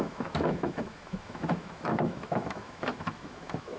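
Clear plastic canopy being fitted onto the fuselage of a model jet: a string of irregular knocks and clicks as it is pressed into place, the loudest about two seconds in.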